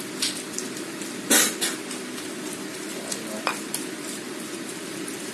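Stone pestle (ulekan) grinding a wet tomato and chili sambal terasi in a stone mortar (cobek): a steady wet crushing and squishing, with a few sharp stone-on-stone knocks, the loudest about one and a half seconds in.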